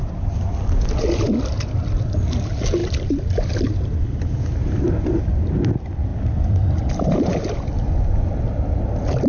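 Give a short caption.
Steady wind rumble on the microphone, with scattered splashes and sloshes from a hooked largemouth bass thrashing at the water's edge as it is landed.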